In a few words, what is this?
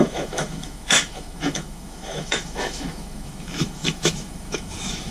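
drill guide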